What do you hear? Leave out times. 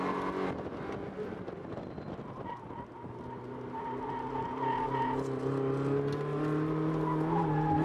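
Toyota Corolla AE86's four-cylinder engine under hard driving, heard from inside the cabin, its revs rising and falling again and again through the corners.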